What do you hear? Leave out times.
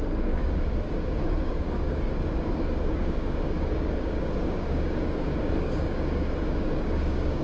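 Steady low rumble of a double-decker bus in motion, heard from the upper deck: engine and road noise carried through the cabin.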